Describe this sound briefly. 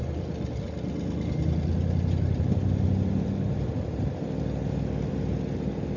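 Engine of a 1966 Chevrolet Viking cab-over grain truck running and revving as the truck moves.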